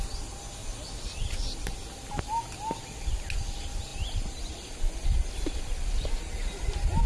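Small birds calling in short, hooked chirps, a few at a time, over open-air ambience. A low rumble sits under the start and rises again near the end.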